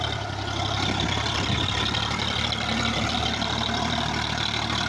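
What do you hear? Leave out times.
Swaraj 744 FE tractor's three-cylinder diesel engine running steadily as the tractor drives through deep paddy-field mud.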